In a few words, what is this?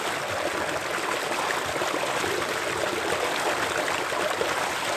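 spring water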